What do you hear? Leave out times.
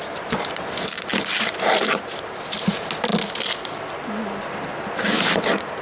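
Chef's knife cutting an onion on a plastic cutting board, and the onion's dry, papery skin crackling as it is peeled off by hand.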